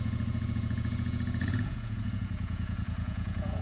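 A vehicle engine running steadily with a pulsing low note that shifts slightly about two seconds in.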